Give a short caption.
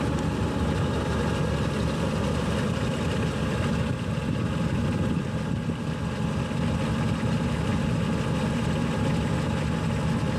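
Mildly built Chevrolet 283 small-block V8 idling steadily.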